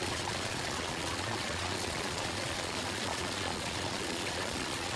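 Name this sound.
running water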